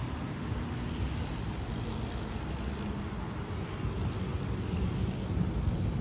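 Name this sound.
truck engine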